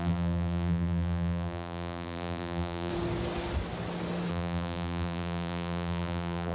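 Racing car engines running at a wet race track: a steady engine drone over a noisy hiss, with new engine tones coming in near the end.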